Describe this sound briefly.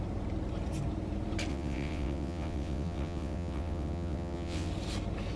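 Steady low hum inside a car cabin, typical of the car's engine idling, with a few faint rustles and clicks from eating.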